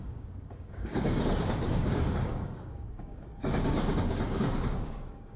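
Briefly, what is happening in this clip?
Double-stack intermodal freight train of container well cars rolling past.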